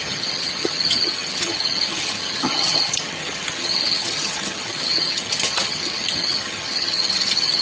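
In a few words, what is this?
insect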